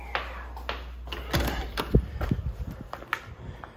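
A back door being opened: a few sharp clicks from the handle and latch, the strongest about one and a half seconds in, then light knocks and footsteps as someone steps out through it.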